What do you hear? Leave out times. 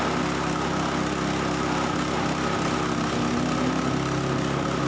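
6.5 hp single-cylinder petrol engine running steadily, driving a belt-driven grass chopper with six steel blades.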